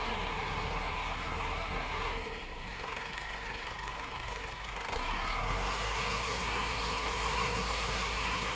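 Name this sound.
tractor engine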